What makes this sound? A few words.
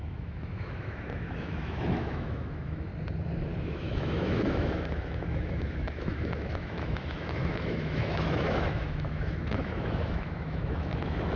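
waves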